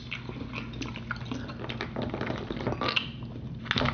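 Irregular clicks and scrapes of a wooden spoon against a glass bowl of seafood-boil butter sauce as the sauce is spooned over corn on the cob, along with hands picking at seafood.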